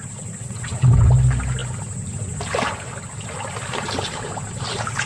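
Water splashing and trickling in small, irregular splashes, with a short low hum about a second in.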